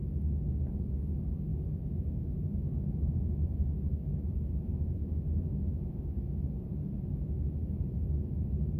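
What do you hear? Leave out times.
Steady low hum and rumble of room background noise, even throughout with no distinct events.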